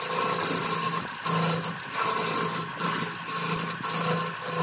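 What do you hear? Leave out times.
A turning tool cutting into a large wooden blank spinning on a wood lathe: a continuous rough scraping as shavings peel off, broken by many short clicks, with a faint steady hum of the lathe underneath.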